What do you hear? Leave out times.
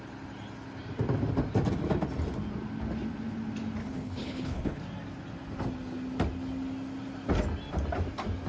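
Rear-loader garbage truck running.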